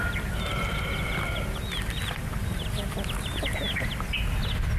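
Chickens in the background: many short, high chirps and a long drawn-out call in the first second and a half, over a steady low rumble of wind on the microphone.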